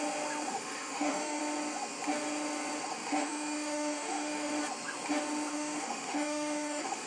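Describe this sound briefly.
New Hermes Vanguard 4000 engraving machine running a job, its spinning diamond drag bit cutting into an anodized aluminum plate.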